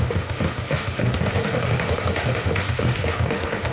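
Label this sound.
whisk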